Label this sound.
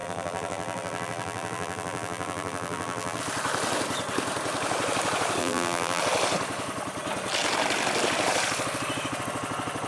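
boat engine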